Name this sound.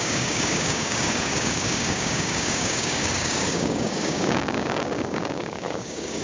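wind noise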